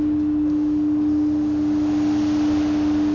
Berlin, Schönleinstr. - station cleaning
subway u8 schönleinstr., workers cleaning the station at night.